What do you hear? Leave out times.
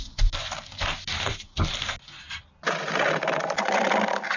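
Food-preparation sounds of a slab of snowflake crisp topped with meat floss in a metal baking tray: gloved hands pressing and scraping the topping and a wooden rolling pin pressing it flat, with irregular scrapes, rustles and a few knocks.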